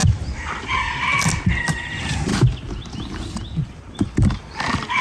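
A large knife being pushed and rocked down through a whole watermelon, with several dull thumps as the blade goes into the rind. A rooster crows in the background about a second in.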